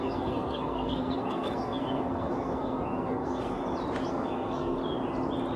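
Small birds chirping and singing, a busy run of short calls and trills, over a steady background hiss and a faint low hum.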